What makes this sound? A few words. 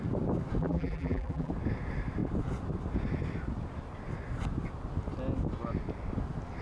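wind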